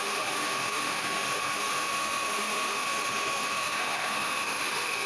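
CNC wood lathe turning a wooden spindle, its cutter peeling shavings off the spinning blank: a loud, steady machine noise with a constant whine through it.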